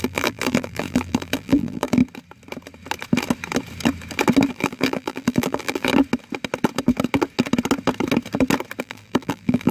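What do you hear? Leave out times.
Water drops falling like rain in dense, irregular taps, a steady scatter of small hits throughout.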